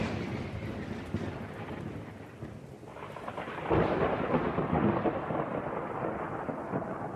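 Thunderstorm: thunder rumbling and fading over steady rain, with a second roll of thunder building about three and a half seconds in.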